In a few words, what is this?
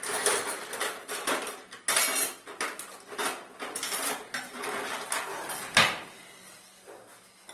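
dishes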